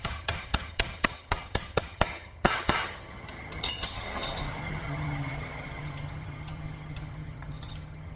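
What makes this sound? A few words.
hand tool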